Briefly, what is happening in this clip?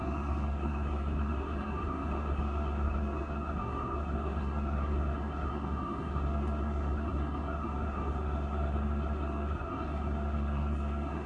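Airliner turbofan engines heard from inside the cabin during the climb after takeoff: a steady drone made of a deep hum and many constant tones, unchanging throughout.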